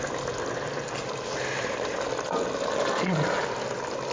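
Thick curry sizzling steadily in a clay handi on the stove. About halfway through, a wooden spoon gives two or three light knocks against the pot as it stirs.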